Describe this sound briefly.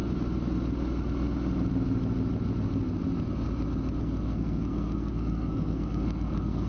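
Suzuki V-Strom 650's V-twin engine running while riding, its pitch rising and falling several times with throttle and gear changes.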